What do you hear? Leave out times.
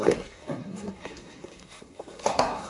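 Month-old Weimaraner puppies whining and yipping as they play, with short high calls scattered through. A couple of dull bumps come from the puppies jostling close to the microphone.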